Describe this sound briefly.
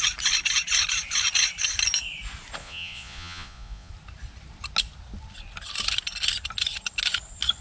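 Rapid scraping, rasping strokes in three spells separated by pauses, the last the longest, with a couple of sharp clicks in between.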